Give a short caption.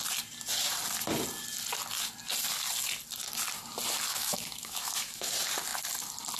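A gloved hand kneading wet ground chicken mixed with egg and breadcrumbs in a bowl: irregular squishing and crinkling of the disposable glove in the mince, with a few sharper knocks against the bowl.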